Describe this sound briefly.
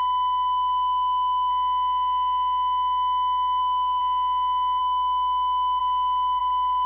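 Steady 1 kHz reference tone.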